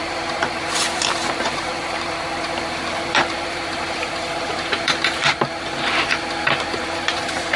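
Scattered small clicks and taps from handling a kit circuit board and its component leads, with a quick cluster of sharp clicks a little past halfway the loudest, over a faint steady hum.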